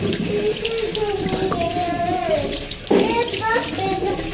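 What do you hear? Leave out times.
Running water and hands splashing and rubbing water onto a face at a sink.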